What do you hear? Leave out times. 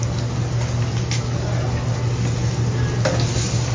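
Meat sizzling on a tabletop Korean barbecue grill over a steady low hum, with a few light clicks of metal utensils.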